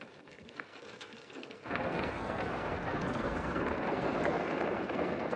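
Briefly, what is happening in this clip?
Horses' hooves and a horse-drawn wagon clattering over rough ground.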